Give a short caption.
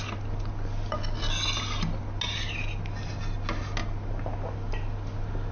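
Metal serving spoon scraping and clinking against a pot and plates as curry is dished out, in a string of short separate knocks, over a steady low hum.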